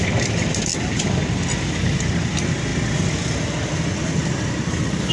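Steady rumble of road traffic, with a few sharp ticks of a knife scraping scales off a fish on a wooden block, clustered about a second in and once more a little later.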